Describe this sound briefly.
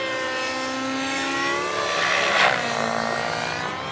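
Align T-Rex 700 radio-controlled helicopter in flight: the whine of its rotor and drive rises and falls in pitch again and again as it manoeuvres.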